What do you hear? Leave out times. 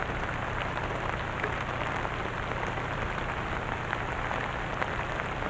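Steady hiss from a trail camera's microphone, with faint irregular ticks and crackles throughout.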